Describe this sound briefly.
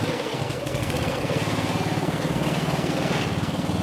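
Small engine of a homemade ice resurfacer running steadily as the machine drives laps around the rink.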